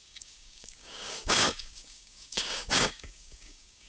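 A person sneezing twice, about a second and a half apart, each sneeze led by a short breath in.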